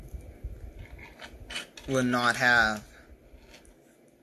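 Low rubbing and small clicks of a die-cast toy car being handled on a table, followed about one and a half seconds in by a brief, loud vocal sound from a man's voice.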